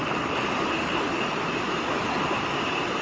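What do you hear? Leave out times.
Steady night ambience: a constant high chirring, typical of a night insect chorus, over an even low rush.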